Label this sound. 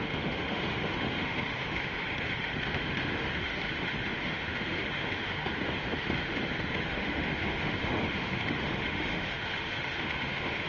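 diesel engine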